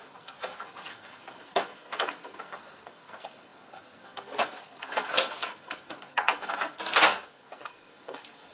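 Intermittent rustles and light knocks of craft supplies being handled and set down on a work table, with a longer scraping rustle near the end.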